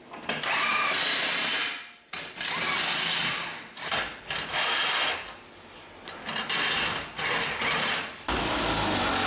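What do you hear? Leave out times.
Impact wrench hammering bolts tight through steel plates on a car's body. It comes in bursts.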